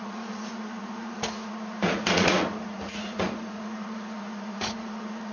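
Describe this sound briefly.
Short metal clanks and knocks from a hammer and tools being handled on a steel truck door panel.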